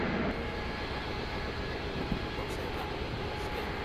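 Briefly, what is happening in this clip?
Low-flying fighter jet passing.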